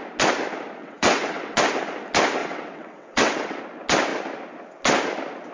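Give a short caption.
An AR-15 rifle fired semi-automatically, around thirty shots, each with an echoing tail. Evenly spaced single shots come first.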